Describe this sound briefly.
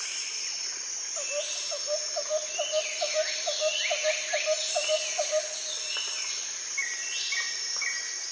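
Outdoor nature sound of birds and insects: a steady high insect drone, with birds giving repeated short, falling chirps.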